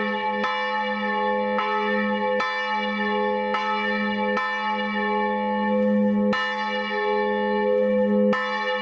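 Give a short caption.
Bronze church bell swinging in full peal, heard from inside the belfry.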